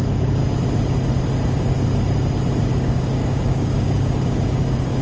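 Steady low background hum with nothing else over it.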